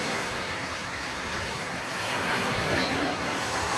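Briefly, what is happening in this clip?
A steady rushing noise like surf or wind, with no pitch, that rises and falls gently.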